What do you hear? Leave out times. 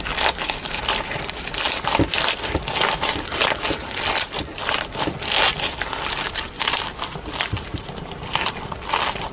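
Clear slime packed with snowflake-shaped sequins being squeezed and kneaded by hand, the sequins giving a crunchy, irregular crackling.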